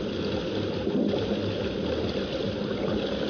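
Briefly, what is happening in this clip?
Water running steadily, with scattered sharp pops.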